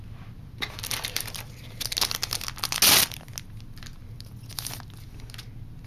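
A trading-card booster pack's foil wrapper crinkling and being torn open by hand, with the loudest rip about three seconds in and lighter crinkles near the end.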